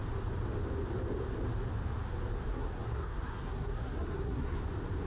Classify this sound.
Soundscapes > Nature